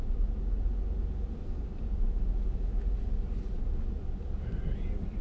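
Steady low road and engine rumble inside a moving pickup truck's cab as it tows a travel trailer.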